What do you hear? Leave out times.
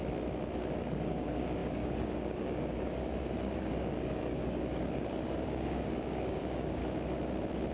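Paramotor engine and propeller running steadily at cruise power in flight, a constant, unchanging drone.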